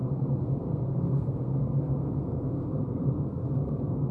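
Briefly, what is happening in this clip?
Steady tyre and road rumble heard inside the cabin of a Renault Zoé electric car cruising at about 84 km/h; there is no engine note, only the deep drone of the tyres and the body.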